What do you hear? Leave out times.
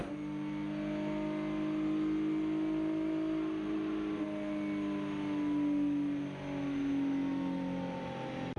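Hyundai Genesis Coupe 3.8 race car's V6 engine pulling up through the gears of a sequential gearbox under load on a chassis dyno. Each gear brings a rising engine note, cut by a quick, sharp shift break where the revs step down.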